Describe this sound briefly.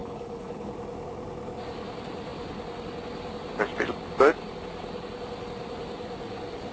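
Steady engine and propeller drone of a single-engine Beechcraft Sundowner heard inside the cabin on final and in the landing flare.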